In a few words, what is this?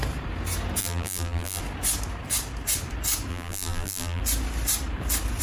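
chain brush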